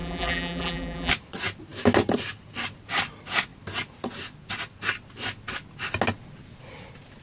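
Metal fork scraping and stirring through dry breadcrumbs in a bowl: a run of short, faint scratchy strokes, about three a second.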